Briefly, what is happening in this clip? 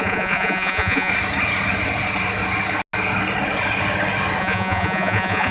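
Excavator's diesel engine running steadily.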